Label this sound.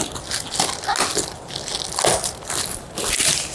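packaging wrap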